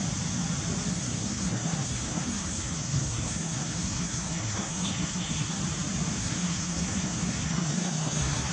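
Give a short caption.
Steady outdoor background noise.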